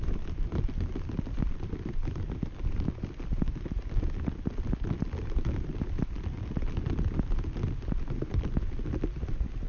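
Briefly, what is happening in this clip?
Drizzling rain, a dense, irregular patter of drops with a deep rumble underneath, steady throughout.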